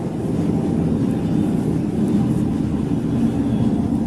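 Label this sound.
engine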